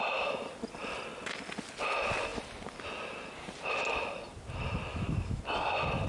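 Heavy, rhythmic breathing: a strong breath about every two seconds, with softer breaths in between.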